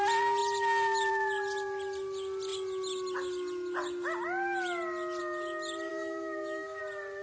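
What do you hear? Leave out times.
Several canines howling together, long overlapping howls at different pitches.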